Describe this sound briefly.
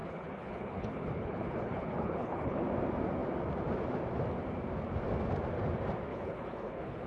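Ilyushin Il-76TD's four jet engines running steadily at low power on the ground.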